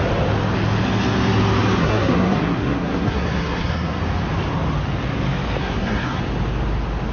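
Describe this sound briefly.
Road traffic running steadily.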